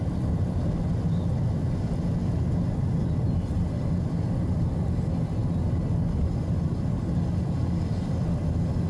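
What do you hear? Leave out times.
Steady in-cabin noise of a car driving at speed: an even, low rumble of engine and tyres on the road.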